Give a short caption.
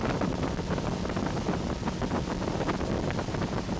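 Motorboat under way at speed: its engine running steadily under the rush of the churning wake and spray, with wind buffeting the microphone.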